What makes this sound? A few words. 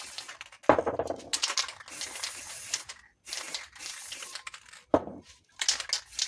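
spray paint can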